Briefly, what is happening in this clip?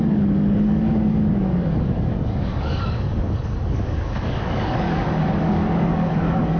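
Yamaha R15M motorcycle's single-cylinder engine under way, its pitch climbing and dropping back several times as the throttle opens and closes.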